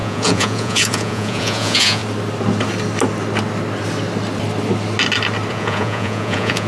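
Scattered light metallic clicks, taps and short scrapes as a steel backing plate is fished into place inside a car's body panel on a loop of MIG wire, over a low steady hum.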